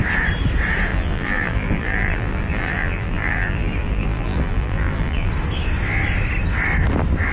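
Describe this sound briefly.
Birds calling outdoors. A quick run of high chirps comes first.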